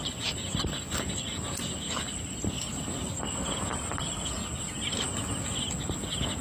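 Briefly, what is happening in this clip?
Insects shrilling steadily in the background in one unbroken high tone. Over it come irregular sharp clicks and knocks as a freshly caught wallago catfish is unhooked and handled on the grass.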